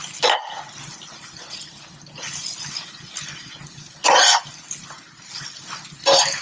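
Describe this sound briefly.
A metal slotted spoon stirring thick chicken curry in a stainless steel pan: irregular clinks and scrapes of the spoon against the pan, with wet plopping of the sauce, about a dozen strokes.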